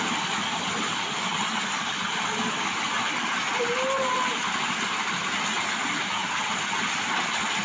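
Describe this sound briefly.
Steady rush of water gushing from a pipe into a concrete tank and spilling over its edge.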